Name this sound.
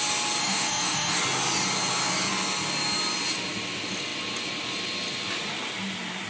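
table saw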